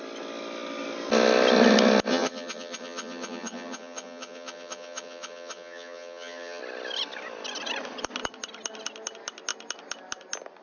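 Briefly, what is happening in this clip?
Hand work on a truck differential.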